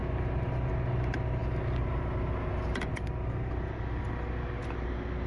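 Motorhome's onboard generator running with a steady hum. A few light clicks come about a second in and twice around two and a half seconds in.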